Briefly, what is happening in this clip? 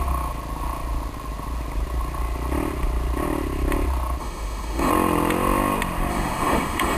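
GasGas dirt bike engine revving up and down in repeated bursts as it is ridden along a bumpy trail, with a few sharp knocks over the run.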